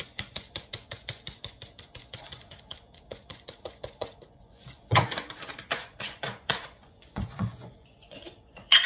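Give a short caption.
Serrated bread knife sawing through a crusty sesame sourdough loaf.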